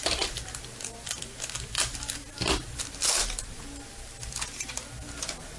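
Foil wrapper of a trading card pack being torn open and crinkled by hand: a few short crackles, the loudest about two and a half seconds in, followed by a longer crackle.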